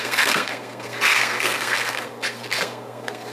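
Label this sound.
balloon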